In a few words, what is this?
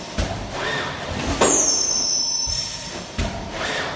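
thermoforming machine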